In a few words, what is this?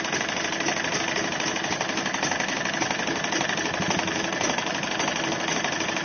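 sewing machine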